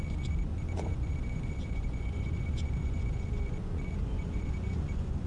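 Wind buffeting the microphone as a constant low rumble. Over it runs a faint steady high-pitched whine that cuts in and out, with a few light clicks.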